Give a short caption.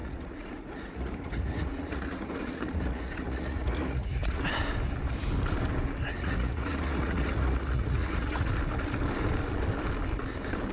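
Mountain bike rolling along a dirt singletrack: knobby tyres on packed dirt and the bike rattling over the trail surface, with wind buffeting the action-camera microphone in a low rumble that comes and goes.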